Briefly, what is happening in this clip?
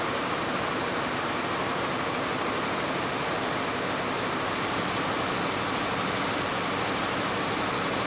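A hall of Picanol weaving looms running together, a dense, steady mechanical din with a rapid clatter from the beating of the reeds.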